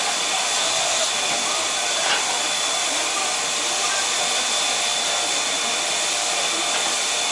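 C58 steam locomotive standing at the platform and letting off a steady hiss of steam, with a thin steady high tone running through it.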